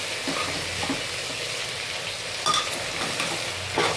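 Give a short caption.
Mutton pieces and onion sizzling as they fry in a pressure cooker pot, stirred with a spoon that knocks against the metal pot about half a dozen times.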